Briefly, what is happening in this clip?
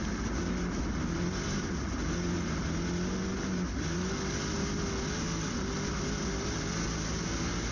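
Street stock race car's engine heard from inside the cockpit at racing speed, its pitch rising and falling again and again as the throttle is opened and closed.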